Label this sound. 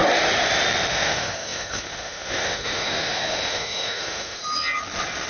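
circular saw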